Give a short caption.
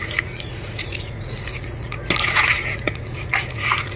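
Raw chicken pieces being rubbed and turned by hand with turmeric and salt in a plastic bowl: soft, scattered wet squelches and small clicks.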